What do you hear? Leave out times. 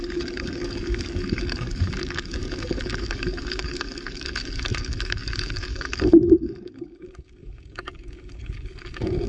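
Underwater sound picked up by a camera.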